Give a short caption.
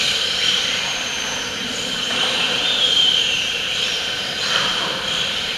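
Electric radio-controlled drift cars' motors whining, the pitch rising and falling repeatedly as they are throttled through the drifts, over a steady high-pitched tone.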